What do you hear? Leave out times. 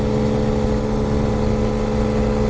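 The 125cc single-cylinder engine of a Hellcat Raptor Honda Grom clone running under load at steady revs, with wind rushing over the microphone.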